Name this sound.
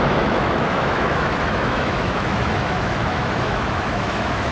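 jet airliner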